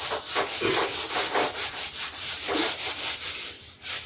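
Whiteboard duster rubbing across a whiteboard to wipe it clean: faint, quick back-and-forth wiping strokes, about three a second, that stop near the end.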